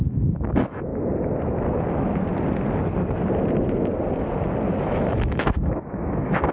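Wind buffeting the camera's microphone during a parachute descent: a steady low rumble, with brief sharp crackling gusts about half a second in and again near the end.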